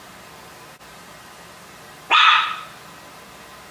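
A dog barks once, a single sharp bark about two seconds in, over a quiet room.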